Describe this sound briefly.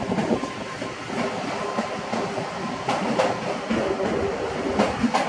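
Regional electric multiple unit running past on the station tracks.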